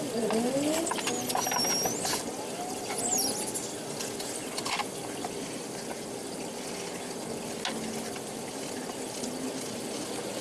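Craft knife scratching through a paper stencil on a cutting mat, faint, with two sharp clicks, about five and eight seconds in.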